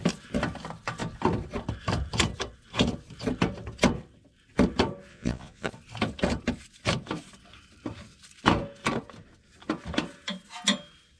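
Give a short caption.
Irregular metal knocks, clunks and scrapes as a replacement starter motor is worked up into its mounting place under a 1996 Toyota 4Runner, bumping against the engine and chassis.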